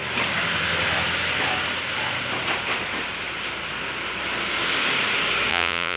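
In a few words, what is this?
sheet metal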